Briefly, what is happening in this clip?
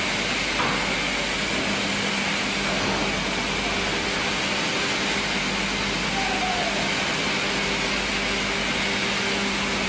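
FİMAKSAN band sawmill headrig running and sawing a log on its carriage: a loud, steady machine drone with a hum and a hissing saw noise.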